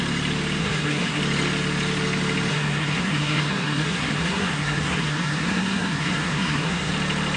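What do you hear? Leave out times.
Kubota compact tractor's diesel engine running steadily at low revs.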